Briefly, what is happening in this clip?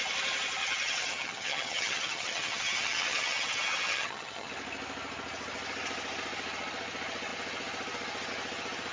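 Old diesel engine running steadily as it drives a large circular saw bench. The blade cuts lengthwise through a teak log, and the higher-pitched sawing noise comes and goes several times over the engine's steady note.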